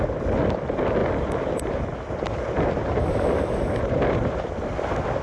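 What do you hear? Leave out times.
Storm wind buffeting the microphone over the steady rush of surf breaking against the pier's seawall.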